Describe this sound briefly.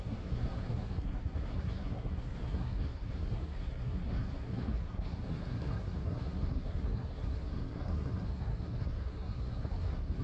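Wind rushing over the microphone of a paraglider pilot's body-worn camera in flight.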